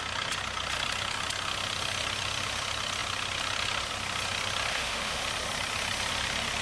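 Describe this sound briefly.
Narrow-gauge diesel locomotive engine running steadily at a low idle.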